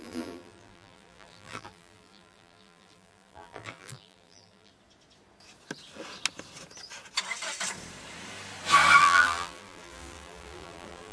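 A few clanks and clicks, the first as a valve-box cover is lifted, then a van's engine starting about seven and a half seconds in. It revs loudly for about a second, then runs steadily.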